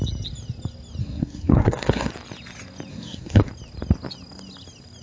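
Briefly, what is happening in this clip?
Dry reed stalks and grass rustling and crackling as a dog pushes through them.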